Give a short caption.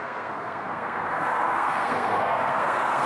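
Boeing 777-200ER's twin GE90 engines running at taxi thrust as the airliner turns onto the runway and lines up.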